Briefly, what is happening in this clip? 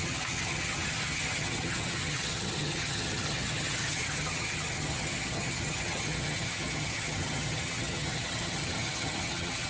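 Bath tap running into a filling bathtub: a steady rush of pouring water.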